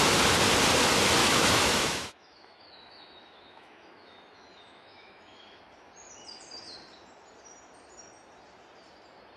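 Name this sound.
waterfall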